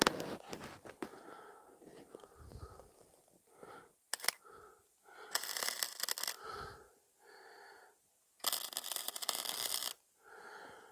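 A wire-feed (MIG) welder's arc crackling in two short bursts, about five and a half and eight and a half seconds in, each a second or so long. It is tacking a thin steel exhaust pipe joint on a low setting so as not to blow through the metal.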